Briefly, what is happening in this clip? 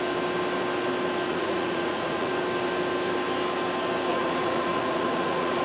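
Steady hum of a CNC vertical machining center.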